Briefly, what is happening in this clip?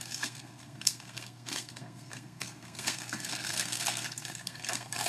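Plastic packaging crinkling and tearing as a laptop power cord is unwrapped by hand.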